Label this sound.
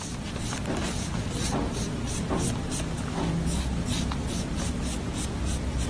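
paintbrush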